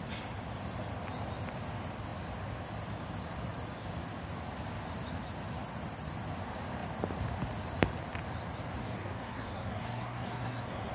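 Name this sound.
insect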